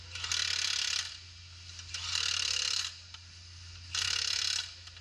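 Impact wrench hammering in short bursts of about a second each, four times, as it runs down the chopper bolts on the harvester's external timer one after another. A steady low hum runs underneath.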